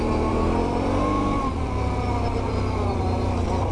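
Can-Am Renegade 1000 ATV's Rotax V-twin engine running while the quad is ridden along a dirt trail. Its pitch rises and falls gently as the throttle changes.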